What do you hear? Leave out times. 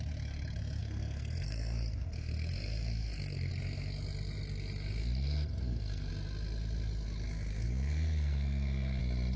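Audi Quattro rally car's five-cylinder engine running at idle and revved several times, each rev rising and falling in pitch.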